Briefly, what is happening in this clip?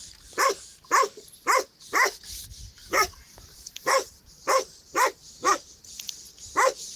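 A dog barking over and over, about eighteen barks. The first few are spaced out.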